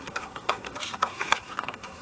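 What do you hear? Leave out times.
Rapid, continuous clicking of a screwdriver turning the screws of a plastic engine air filter housing.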